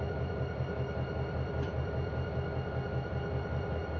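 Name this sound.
diesel locomotive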